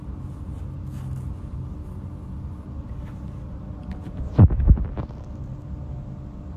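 Steady low hum of room background noise, with one brief loud noise about four and a half seconds in that drops quickly in pitch.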